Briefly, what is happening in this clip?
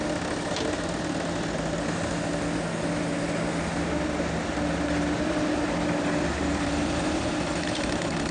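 Diesel engines of a JCB 3DX backhoe loader and farm tractors running steadily on a dig site.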